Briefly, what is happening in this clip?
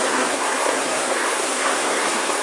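Surf washing onto a sandy beach: a steady rushing noise that swells and eases slowly.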